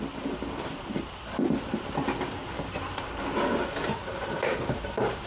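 A few scattered light knocks and taps of hands working inside a cardboard box while string is taped on, with soft handling noise between them.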